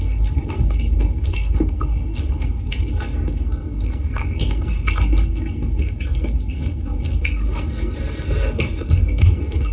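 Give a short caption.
Eating at the table: utensils clinking against a dish, with scattered small clicks and some chewing.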